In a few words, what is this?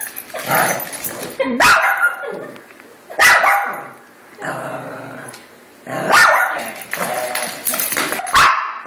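dog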